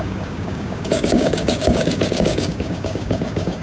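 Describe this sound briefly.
Metal push whisk beating butter and sugar in a plastic mixing bowl.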